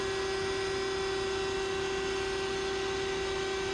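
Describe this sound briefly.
Table-mounted router running at full speed with a steady high whine while a board's edge is fed past the bit along the fence, jointing the edge straight.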